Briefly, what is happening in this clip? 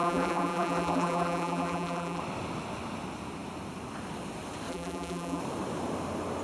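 Ocean surf washing onto a sandy beach.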